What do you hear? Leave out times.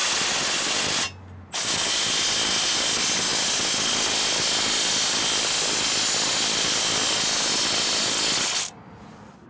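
Cordless impact wrench driving the three front wheel hub bolts into the steering knuckle. It runs in four long bursts.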